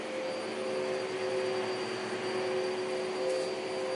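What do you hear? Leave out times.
Upright vacuum cleaner running steadily while being pushed over carpet: a constant motor whine over an even rushing noise, its tones shifting slightly in pitch as the load changes.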